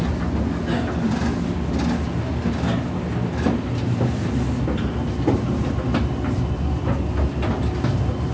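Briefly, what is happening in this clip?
Steady machinery and ventilation hum inside a warship's passageways (USS Blue Ridge), with footsteps and scattered clicks and knocks from people walking through.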